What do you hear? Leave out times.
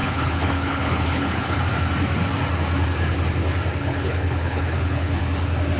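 EMD GT26CW diesel locomotive's V16 two-stroke engine working under load as the train accelerates, a steady heavy low hum heard from on board just behind the locomotive, along with the train's wheels running on the rails.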